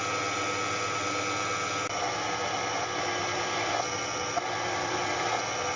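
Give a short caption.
Proxxon PD 250/E bench lathe running, its motor whining steadily as it turns silver steel stock to clear space for a thread.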